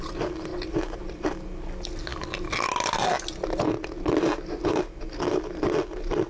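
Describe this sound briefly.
Frozen ice pieces bitten and crunched close to the microphone, a fast, uneven run of crisp cracks and chews, over a steady low hum.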